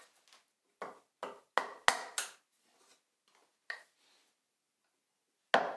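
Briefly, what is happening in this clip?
Wooden mallet striking a bench chisel, chopping waste from between dovetail pins. The blows come in quick runs of several strikes each, about nine loud runs, with lighter scattered taps between them.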